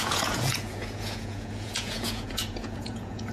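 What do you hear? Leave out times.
Close-up eating sounds.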